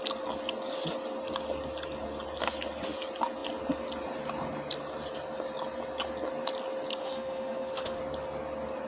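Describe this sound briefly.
A person eating rice and curry with her fingers: chewing with frequent small sharp clicks, over a steady background hum.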